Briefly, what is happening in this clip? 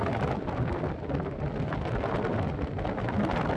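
Wind buffeting the microphone, a loud, steady rumble with no let-up.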